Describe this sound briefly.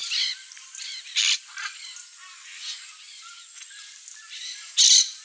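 A flock of peach-fronted parakeets giving harsh squawks and chattering calls in quick succession.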